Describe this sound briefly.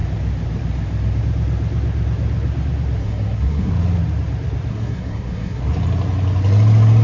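Pickup truck engine working under load off-road, its revs rising and falling in steps.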